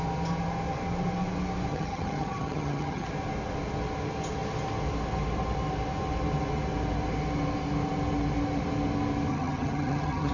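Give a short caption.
Electric passenger train heard from the driver's cab: a steady whine from the traction equipment over the rumble of the wheels on the rails.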